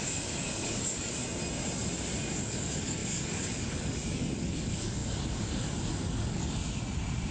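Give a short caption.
Airbus A320's twin jet engines spooling up to takeoff thrust.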